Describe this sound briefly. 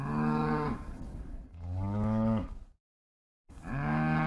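Cow mooing.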